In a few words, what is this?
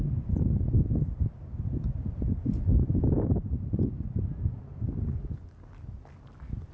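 wind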